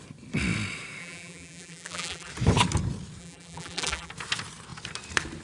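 Room tone of a hall with papers and small objects handled close to a podium microphone: scattered soft rustles and clicks, with two brief low voice sounds about a half and two and a half seconds in.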